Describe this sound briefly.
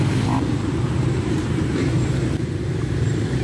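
A motor vehicle's engine running steadily close by.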